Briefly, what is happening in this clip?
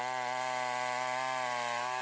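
Two-stroke gas chainsaw felling a tree. The engine blips up and down.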